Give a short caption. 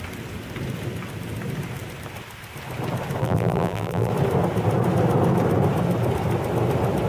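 Thunderstorm.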